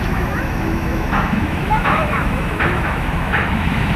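Hand hacksaw blade sawing an iron angle bar: rasping strokes about one every three-quarters of a second, over a steady low rumble.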